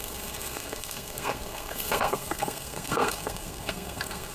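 Lamb ribs sizzling on a wire grill over charcoal: a steady hiss with small crackles, and two louder sharp pops about two and three seconds in.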